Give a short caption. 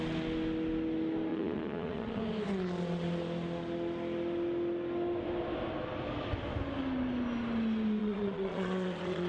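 Ferrari 488 GTE race car's 3.9-litre twin-turbo V8 running hard on track through several passes. The engine note drops in sharp steps half a dozen times, between stretches of steady pitch.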